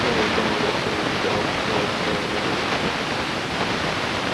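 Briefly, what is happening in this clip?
Steady hiss of background noise from a low-quality camcorder recording.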